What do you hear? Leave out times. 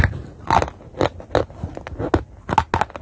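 Chalk being bitten and chewed close to the mouth.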